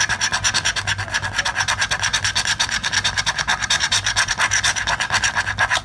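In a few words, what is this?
scratch-off ticket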